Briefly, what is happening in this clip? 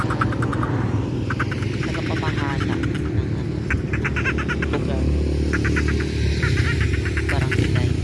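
Indistinct voices of people talking, off and on, over a steady low rumble.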